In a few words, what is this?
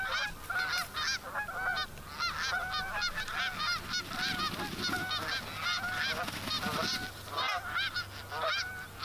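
goose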